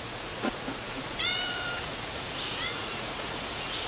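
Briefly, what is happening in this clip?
A cat meowing over and over: about six faint, short meows that rise and fall in pitch, spread through the stretch. It is crying at the feeding box, where the other cats are eating and it has not climbed up to the food.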